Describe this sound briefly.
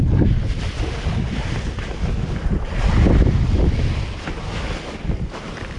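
Mountain bike riding over a rocky, leaf-strewn trail: tyres and bike clattering over rock and dry leaves, with wind rumbling on the microphone.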